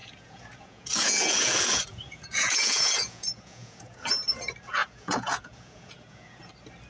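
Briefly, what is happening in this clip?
Metal parts of an exhaust fan clattering and rattling as they are handled.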